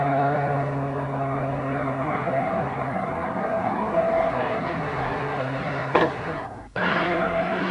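An engine running steadily with an even drone. About six seconds in there is a sharp click and a brief dropout, then a steady engine drone at a different pitch resumes.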